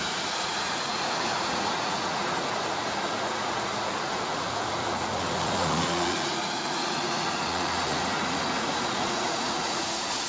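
Heavy rain and tyres hissing on a wet road as cars pass. About halfway in, a low engine hum joins it as a Mercedes-Benz OC500RF coach approaches.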